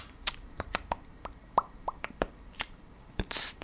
Sound effects > Natural elements and explosions
Background percussion created for food fight on the album SDNNFY without any added effects
beatbox, human, mouth, raw, Sample, unprocessed